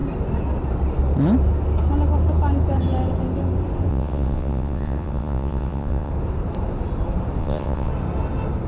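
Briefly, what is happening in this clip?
Motorcycle engine idling with a steady low hum.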